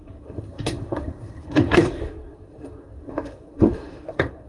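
Clicks and knocks of motorhome cupboard and fridge doors and catches being handled: a few sharp clicks, the loudest pair about two seconds in.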